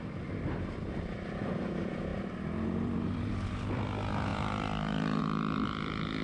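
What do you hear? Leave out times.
Motorcycle engine running on the move, its pitch drifting up and down with speed, over steady road noise.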